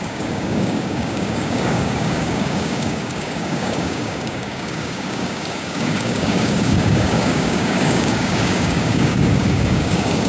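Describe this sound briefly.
Sea waves breaking against a seawall and washing over the promenade.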